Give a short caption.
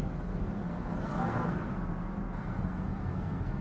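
Car running at low speed, heard from inside the cabin.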